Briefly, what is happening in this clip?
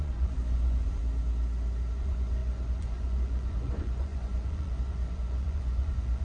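Autosan Sancity M12LF city bus on the move, heard from the driver's cab: a steady low engine and road rumble with a thin constant whine. The engine note rises and falls a little as the bus speeds up and slows.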